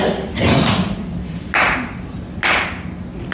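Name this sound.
hand claps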